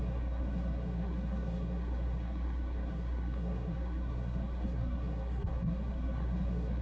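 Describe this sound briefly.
Steady electrical hum with many evenly spaced overtones.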